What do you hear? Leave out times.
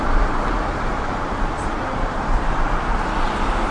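Road traffic.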